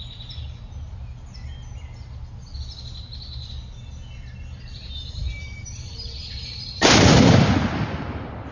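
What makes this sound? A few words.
rifle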